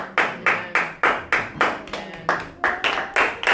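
Hands clapping in a steady, even rhythm, about four claps a second.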